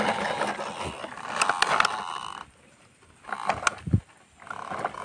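Plastic toy truck scraping and crunching over dirt and gravel in bursts with pauses between them, with a low thump about four seconds in.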